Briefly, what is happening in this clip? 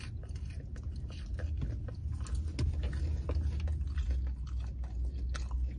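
A person chewing food close to the microphone: an irregular run of small wet mouth clicks and crunches.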